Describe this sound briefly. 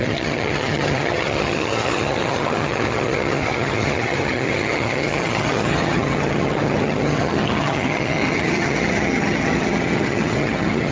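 Steady rush of the flood-swollen Rio Paraíba's muddy water churning below a bridge.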